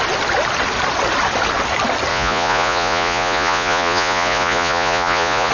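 Steady trickling, rippling water with faint little droplet sounds scattered through it.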